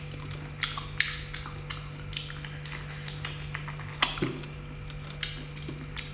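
Close-up eating of soy-marinated shrimp: shells cracking and crackling, with wet sucking and lip smacks in quick, irregular clicks, over a steady low hum.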